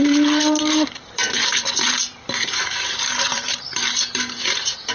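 A metal spoon stirring popcorn kernels in melted peanut butter and oil in a stainless steel pot, with irregular scrapes and clinks against the pot over a faint sizzle.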